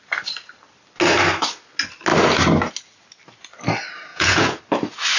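One-handed bar clamps being taken off a drilling jig and set down on a wooden workbench top: a few short clattering knocks and scrapes.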